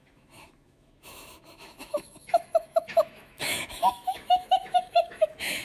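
A person laughing in two runs of quick, high-pitched giggles, with wheezing breaths between them.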